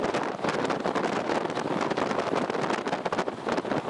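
Strong gusty wind buffeting the microphone: a loud, continuous rush broken by rapid crackles.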